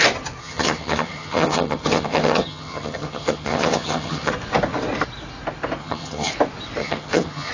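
Irregular metallic clicks, knocks and scrapes as a VW Beetle door latch mechanism is pushed and worked into the steel door shell. It will not seat because the outside door handle is still fitted.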